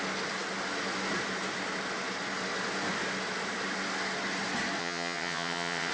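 Machinery of a plywood veneer peeling line, around a spindleless rotary veneer lathe, running with a loud, steady drone and a constant hum.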